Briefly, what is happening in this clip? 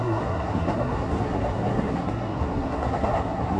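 Kintetsu express train running at speed, heard from inside the front cab: a steady rumble of the wheels on the rails, with a few sharp clicks now and then.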